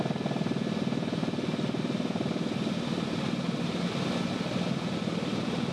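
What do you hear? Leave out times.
Helicopter turbine and rotor noise heard from inside the cabin, loud and steady, with a thin steady high whine over it, as the helicopter descends to land.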